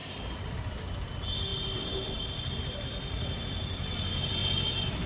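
Diesel engines of new Powertrac Euro 50 tractors idling with a steady low rumble. A steady high-pitched tone sounds over it for a few seconds in the middle.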